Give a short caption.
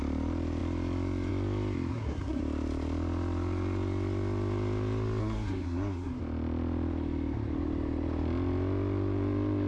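Dual-sport motorcycle's single-cylinder four-stroke engine heard from the rider's seat on the move.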